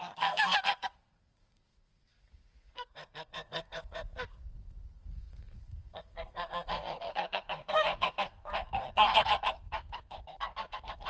Langel, Köln, Deutschland - Gänse / Goose
Laute Gänse.
Loud Goose.
Cologne, Germany, 3 March, 15:30